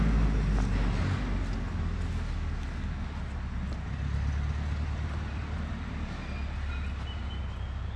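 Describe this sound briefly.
Steady low rumble of wind buffeting the microphone.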